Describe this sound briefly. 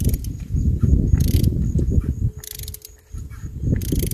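Ratchet wrench with a 27 mm socket on an extension loosening the oil filter cartridge cap on a Ford Bronco's 2.7L turbo engine.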